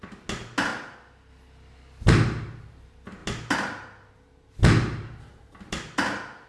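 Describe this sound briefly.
The cocked pelvic drop section of a chiropractic drop table giving way under a hand thrust on the sacroiliac joint.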